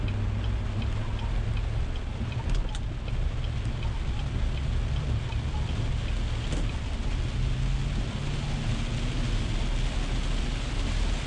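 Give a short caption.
Inside a car driving in heavy rain: the engine and tyres rumble as the car pulls away and picks up speed, while the hiss of rain and tyre spray on the wet road grows steadily louder.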